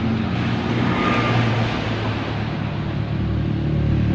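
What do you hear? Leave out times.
Motorbike engine idling with a steady low hum, amid road traffic.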